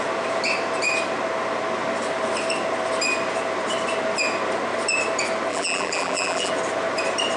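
Marker pen squeaking on a whiteboard while writing: short, irregular high squeaks, a couple each second, as each stroke is drawn.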